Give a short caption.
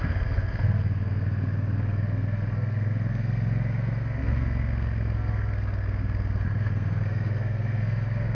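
Honda Varadero XL1000's V-twin engine running under way, its pitch stepping and gliding up and down with throttle and gear changes, over steady wind and road noise.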